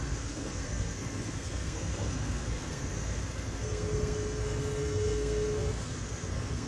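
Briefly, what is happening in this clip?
A Via Rail passenger train heard from inside the coach while it travels at speed: a steady low rumble of the wheels and carriage.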